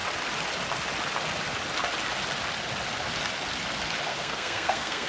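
Garden fountain's arching water jets splashing steadily into a shallow pool.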